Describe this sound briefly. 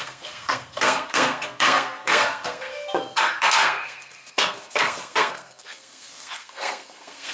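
Hand hammer knocking on concrete-block masonry in many irregular blows.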